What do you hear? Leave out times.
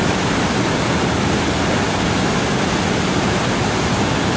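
Fast, muddy river water rushing over rocks through rapids, a steady unbroken rush with no let-up.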